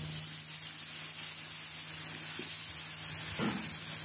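Water poured into hot fried masala in a kadai, hitting the oil with a sudden, loud hiss and sizzle of steam that then carries on steadily.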